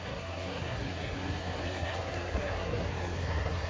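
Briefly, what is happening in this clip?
Semi truck's diesel engine running close by, a steady low drone that grows gradually louder.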